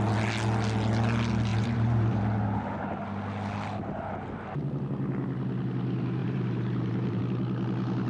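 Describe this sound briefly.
Supermarine Spitfire's Rolls-Royce V12 piston engine and propeller: two loud passes of the fighter in flight.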